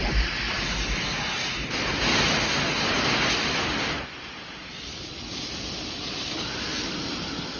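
Loud steady hissing noise that drops in level suddenly about four seconds in, then fades slowly.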